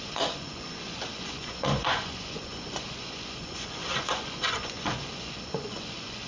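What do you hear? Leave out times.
Scattered light clicks and knocks of handling: a squeeze bottle of sriracha sauce being squeezed and beef ribs being shifted in a disposable aluminium foil pan. There are about a dozen uneven taps.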